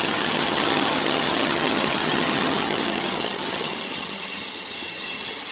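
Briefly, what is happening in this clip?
Freight train of covered sliding-wall wagons rolling past and drawing away, the wheel rumble fading.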